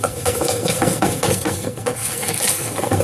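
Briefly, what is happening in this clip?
Wire balloon whisk beating thick chocolate cake batter in a plastic bowl: fast, steady strokes of wet slapping and the wires tapping the bowl's sides, with a few brief pauses.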